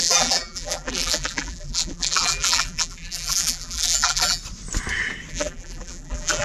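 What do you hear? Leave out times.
Metal utensils clinking and knocking against pots and dishes: an irregular run of sharp clinks.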